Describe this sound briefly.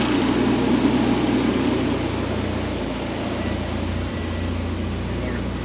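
Mitsubishi Lancer Evolution X's turbocharged 4B11 four-cylinder idling on a chassis dyno, with a steady rush of air over a low hum.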